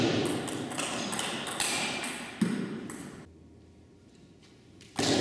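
Table tennis rally: the ball clicking off rackets and the table in a quick string of sharp pings, with one louder hit about two and a half seconds in. Play stops about three and a half seconds in, and a new rally of hits starts near the end.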